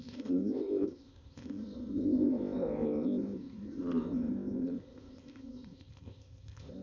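Bulls bellowing: a run of repeated calls one after another, the longest in the middle.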